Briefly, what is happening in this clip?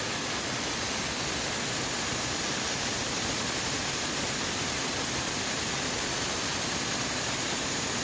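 Lapidary rock saw running and cutting through a thunderegg clamped in its vise, the blade throwing off a spray of water coolant: a loud, steady, hissing noise.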